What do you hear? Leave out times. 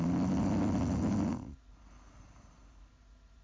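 A person snoring loudly in a steady rhythm.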